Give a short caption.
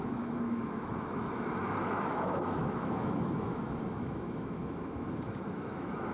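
Road traffic passing close by: a steady rush of tyres and engines that swells and eases as vehicles go past.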